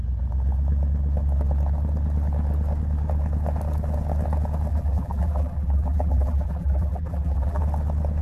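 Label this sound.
vehicle engine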